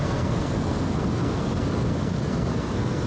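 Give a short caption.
River water rushing, a loud steady noise with no breaks.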